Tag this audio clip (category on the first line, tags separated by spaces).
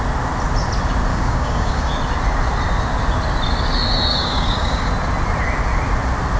Soundscapes > Nature
alice-holt-forest soundscape natural-soundscape raspberry-pi nature meadow